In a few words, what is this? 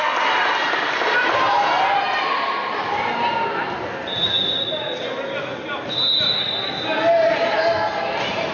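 scoreboard buzzer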